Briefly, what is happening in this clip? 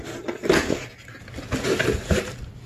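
A cardboard shoebox being handled and its lid pulled off.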